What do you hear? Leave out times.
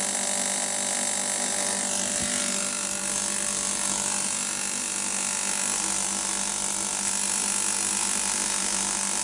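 ZIM-500 hammer-type grain grinder running steadily under load, milling a mixed grain feed of sunflower seeds and corn as it flows down from the hopper: a steady hum with a dense, even hiss of grain being ground.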